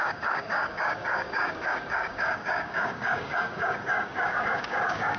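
Sound-equipped 0 gauge model steam locomotive chuffing steadily, about four beats a second, as it runs.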